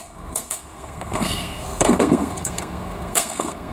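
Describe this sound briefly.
The plastic housing of an air fryer cracking and snapping as it is levered and pulled apart by hand.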